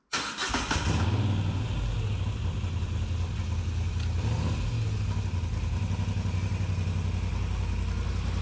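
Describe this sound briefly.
Moto Guzzi V7 850's air-cooled transverse V-twin running loud through Mistral short exhausts. The engine cuts in after a moment of silence and pulls along the road.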